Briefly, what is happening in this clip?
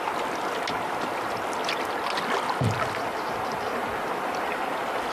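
Canoe paddling on a lake: paddle blades dipping and pulling through the water, with a few clusters of splashes and drips over a steady wash of water along the hull.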